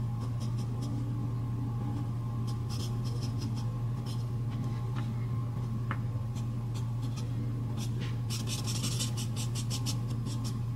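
Short, faint scratching strokes of a pointed drawing tool on charcoal-covered drawing paper, coming in scattered bursts with a quick, dense run of strokes near the end. A steady low hum sits underneath.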